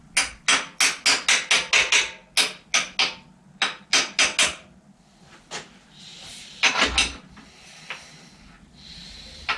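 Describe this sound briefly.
Metal tool work on a bicycle's bottom bracket as it is taken apart to get at the bearing.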